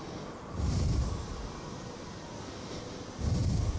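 Two breaths blowing onto the microphone, about a second in and again near the end, over a steady low background hum.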